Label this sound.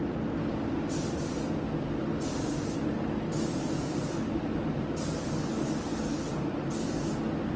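spray gun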